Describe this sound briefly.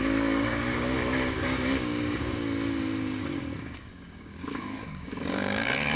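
Single-cylinder off-road racing engine heard from on board, revving up and down as it is ridden hard along a dirt trail.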